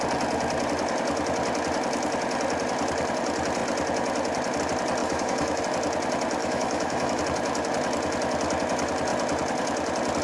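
Domestic sewing machine running steadily at speed, free-motion quilting with a fast, even stitching rhythm from the needle. It stops suddenly near the end.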